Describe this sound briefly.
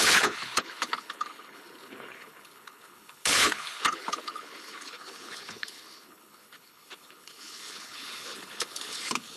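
Shotgun firing.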